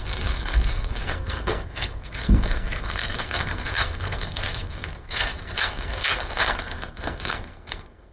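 Wrapper of a Panini Donruss basketball card pack crinkling and tearing as it is ripped open, in quick irregular rustles and crackles that die away about eight seconds in.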